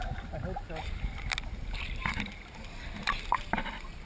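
Lake water lapping and sloshing against a camera held at the surface, muffled as the camera dips underwater, with a few sharp clicks, the loudest a little over three seconds in.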